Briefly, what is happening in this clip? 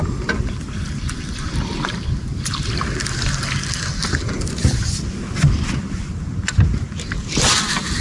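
Scattered small clicks and knocks from a baitcasting rod and reel being handled in a fishing kayak.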